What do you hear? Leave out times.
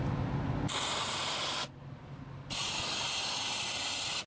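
A plasma cutter hissing as it cuts steel plate, with a low hum under the hiss.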